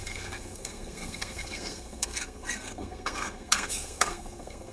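Slotted metal spatula scraping and knocking against a metal kadhai as hot milk and ghee-fried vermicelli are stirred, over a sizzle from the pan. A few sharper clacks come in the second half.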